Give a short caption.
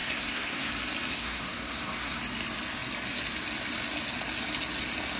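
Shower-head spray pouring steadily into the wash tub of a compact twin-tub washing machine, splashing onto the clothes and water as the tub fills.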